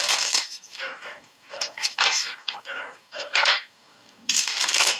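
A deck of tarot cards being shuffled by hand: soft, irregular swishes and taps of the cards sliding against each other, with a longer run of them near the end.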